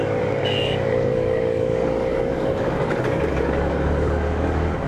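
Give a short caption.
Motorcycle engine running steadily while riding, with wind rumbling on the microphone.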